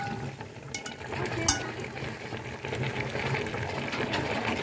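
Thick cornmeal porridge (angu) bubbling as it cooks in a pot, with a few light clicks.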